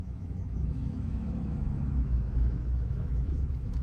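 Domestic cat purring close to the microphone, a low steady rumble that swells about two seconds in.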